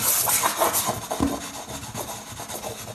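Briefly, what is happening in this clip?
Charcoal scraping and rubbing across drawing paper in quick back-and-forth strokes, a dry rasping scratch.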